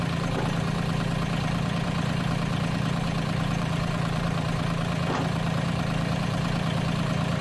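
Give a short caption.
Mahindra 1626 compact tractor's diesel engine idling steadily while the backhoe's hydraulic controls are worked.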